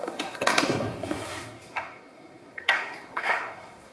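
A plastic reagent bottle being capped and handled on a lab bench, with a few light knocks and clinks of bottles and glass beakers set down on the bench.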